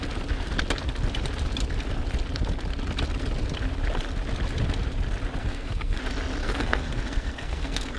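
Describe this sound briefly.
Wind buffeting an action camera's microphone while a mountain bike rolls fast down a rough dirt trail: a steady low rumble with scattered clicks and knocks from the tyres and bike over rocks.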